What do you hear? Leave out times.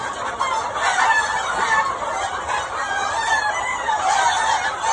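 A large flock of chickens, many of them roosters, clucking and calling over one another in a dense, continuous chorus, with crowing among the calls.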